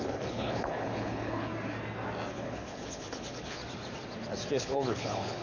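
Curling brooms scrubbing rapidly on the ice as a stone is swept. About half a second in comes one sharp clack of granite curling stones colliding as the thrown stone makes a hit.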